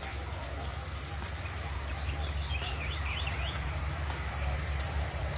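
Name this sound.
insects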